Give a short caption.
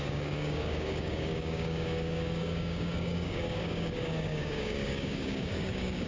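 Racing kart's engine heard on board, its pitch repeatedly climbing as it accelerates on the straights and dropping as it slows into the corners.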